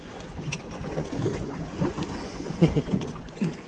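Wind buffeting the microphone and water moving against the side of a small boat, with a few irregular knocks.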